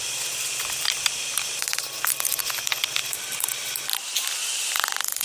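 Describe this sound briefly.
Sharp knocks of a hand tool striking wood, single and in pairs.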